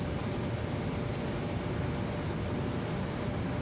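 Inside the cabin of a Hyundai Azera at high speed: a steady engine drone at high revs mixed with heavy wind and road noise.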